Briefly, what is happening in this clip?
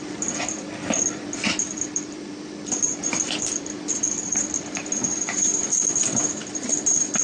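Two small Japanese Terriers play-fighting on a blanket-covered sofa.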